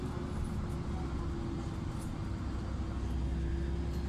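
Inside a LiAZ 5292.67 city bus running on its YaMZ-53624 compressed-natural-gas engine: a steady low rumble with a thin whine that climbs slowly in pitch.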